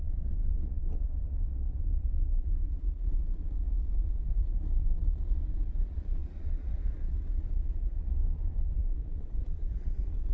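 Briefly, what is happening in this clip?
A car driving along city roads, with a steady low rumble of engine and tyre noise.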